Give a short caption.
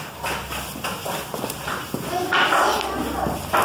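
A Doberman puppy play-fighting with an adult Doberman: bursts of high, wavering growls and yelps, with sharp knocks and scuffles of the dogs on the tile floor.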